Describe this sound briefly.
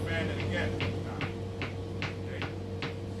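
Steady low hum of a parked city bus's running machinery, heard from inside the cabin.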